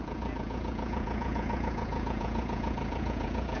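Engine of an old open 4x4 truck idling steadily, with an even, regular beat.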